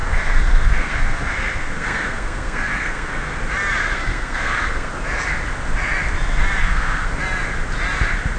Suburb Ambience, crows and other birds
Suburban ambience with a dozen crows and other birds, at spring morning, distant traffic.
birds, crows, suburb, town